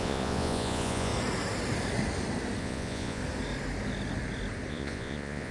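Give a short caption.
Road traffic going by.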